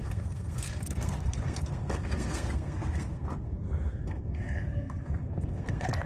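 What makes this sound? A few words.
gravel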